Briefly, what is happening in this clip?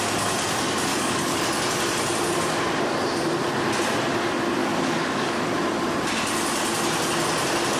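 Nimbus Junior 2 motorised dumper's engine running steadily at a constant speed.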